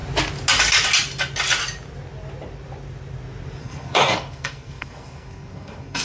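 Sharp metallic clinks and clatters of hand tools and loose metal parts being handled. There is a quick cluster about half a second in, then two single knocks a few seconds apart.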